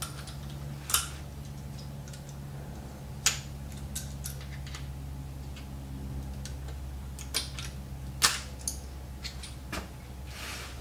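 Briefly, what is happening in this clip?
Irregular sharp metallic clicks and clinks of hand tools, sockets and extensions, being handled and fitted. There are about fifteen of them over a steady low hum.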